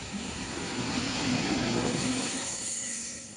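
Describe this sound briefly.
TGV Lyria high-speed train passing close along a station platform: a loud rush of wheels on rail that swells and dips as the cars go by.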